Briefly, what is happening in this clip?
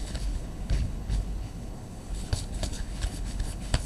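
A stack of baseball cards being thumbed through by hand, one card at a time.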